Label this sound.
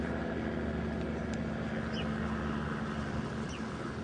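background noise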